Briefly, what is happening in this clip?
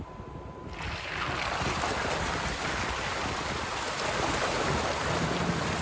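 Wind noise buffeting a camera mounted on the side of a Ford Ranger pickup as it drives down a dirt trail.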